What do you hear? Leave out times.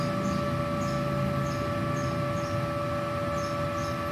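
Steady hum with a constant whine from an idling MultiPro TIG 200A-SA inverter welder, switched on with no arc struck. Scattered short, high chirps sound over it.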